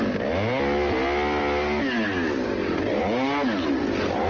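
Chainsaw engine revved up and down repeatedly. Its pitch climbs and holds high for about a second, drops, then rises and falls again in quick throttle blips.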